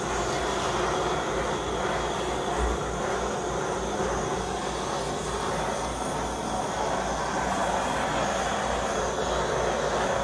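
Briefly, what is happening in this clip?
Handheld torch flame hissing steadily as it is passed over wet acrylic pour paint, bringing up cells and popping air bubbles in the surface.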